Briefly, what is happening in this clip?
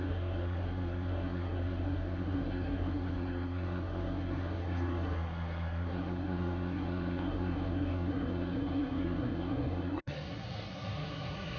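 John Deere 755 compact tractor's three-cylinder diesel engine running steadily under load while pulling a road drag over stone.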